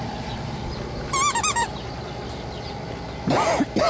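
A squeaky plush toy squeezed: a quick run of short warbling squeaks about one and a half seconds in, then a louder, longer squawk near the end.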